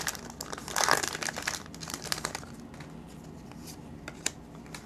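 Foil booster-pack wrapper being torn open and crinkled by hand, loudest in the first two seconds, then fading to a few faint ticks of handling.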